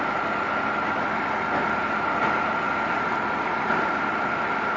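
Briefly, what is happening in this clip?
Car engine idling with the AC compressor clutch engaged and spinning, the compressor now running because refrigerant has been added to a system that was nearly empty. A steady high tone sits over the running noise.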